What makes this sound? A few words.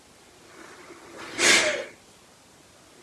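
breathing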